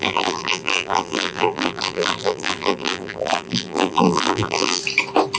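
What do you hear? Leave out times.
Close-miked crunchy chewing of crispy deep-fried pork mesentery (chicharon bulaklak).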